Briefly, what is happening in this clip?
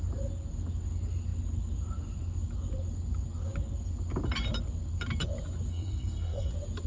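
A steady, high insect trill with a low hum beneath.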